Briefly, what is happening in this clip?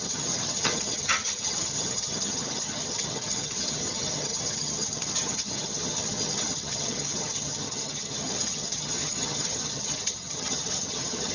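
Stick (shielded metal arc) welding arc burning overhead in the 4G position: a steady frying crackle and hiss, with an occasional louder pop.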